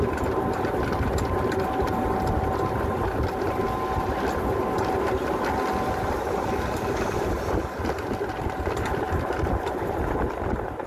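A vehicle running steadily, its motor noise mixed with rumble. It starts abruptly just after the start and holds at an even level, with a faint steady whine in it.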